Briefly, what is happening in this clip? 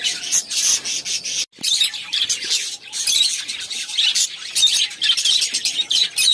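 Flock of caged budgerigars chattering and chirping densely.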